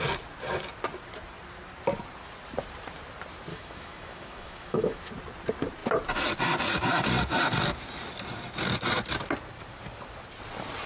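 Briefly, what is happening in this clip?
Hand saw cutting through wooden boards in bursts of quick back-and-forth strokes.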